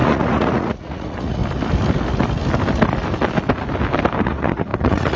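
Light bush plane's engine and propeller close by as it comes in low over a gravel strip, mixed with heavy wind buffeting on the microphone.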